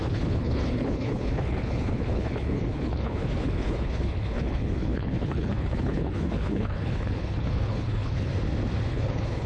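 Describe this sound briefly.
Steady, heavy wind noise buffeting the microphone of a handlebar-mounted camera while riding at speed, with a faint engine hum underneath.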